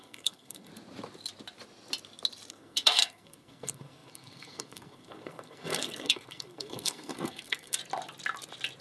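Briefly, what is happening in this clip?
Dishes and utensils clinking and knocking now and then.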